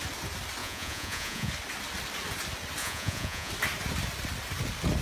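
Heavy hail and rain pouring down in a steady rush, with scattered sharp clicks of hailstones striking and wind rumbling on the microphone.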